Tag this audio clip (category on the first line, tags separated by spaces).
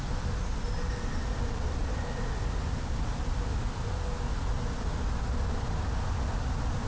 Soundscapes > Nature
nature meadow phenological-recording natural-soundscape raspberry-pi soundscape alice-holt-forest field-recording